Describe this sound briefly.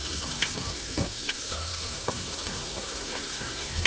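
Peeled boiled eggs frying in hot oil in a miniature steel kadai.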